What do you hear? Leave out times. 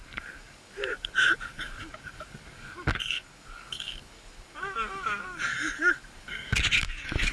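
A dirt bike engine revs up sharply, and a run of hard knocks and clatter follows.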